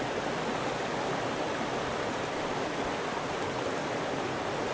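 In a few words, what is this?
river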